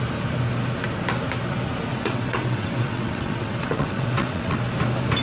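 Beef chunks sizzling in an oiled frying pan, with a metal spoon clicking and scraping against the pan about ten times at irregular intervals as the meat is stirred, over a steady low hum.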